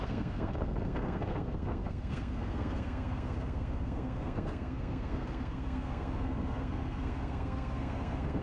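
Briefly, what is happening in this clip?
A tuk tuk's small engine runs steadily as it drives along a city street, with road and wind noise.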